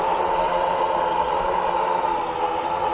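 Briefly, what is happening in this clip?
AEE AP10 Pro quadcopter's motors and propellers whining in flight, a steady multi-toned whine that wavers slightly in pitch as the drone manoeuvres.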